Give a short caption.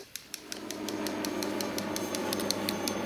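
Battery-powered toy helicopter running, its small motor and plastic gears whirring with a fast, even ticking as the rotor spins.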